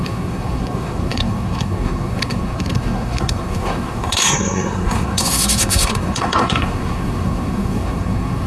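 Toothbrush bristles scrubbing over a carved jewelry wax model to clear away shavings, with a few sharp clicks and light scrapes of a carving tool, over a steady low hum.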